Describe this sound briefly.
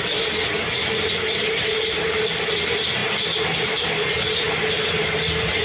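Eating sounds: scattered soft clicks and smacks of chewing and of food being handled on a plate, over a steady background hum.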